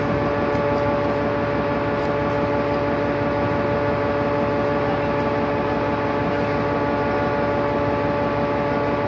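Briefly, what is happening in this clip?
Steady drone of a ship's machinery running at anchor: an even hum with several steady tones over a constant rushing noise, unchanging throughout.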